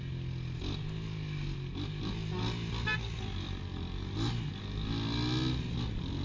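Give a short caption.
A small motorcycle engine running under way, its pitch rising and falling repeatedly with the throttle.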